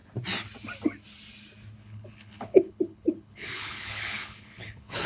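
A person breathing out hard in long, breathy hisses, two of them in the second half. In between come three short, soft low knocks, the first of them the loudest sound, as a stuck device is worked loose inside a rigid clear plastic case.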